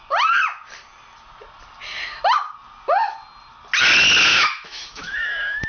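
A young woman's imitation dog barks, three short yelping 'arf' calls, made to set off the anti-bark shock collar on her neck. About three and a half seconds in comes a loud scream as the collar goes off, then a short wavering high squeal.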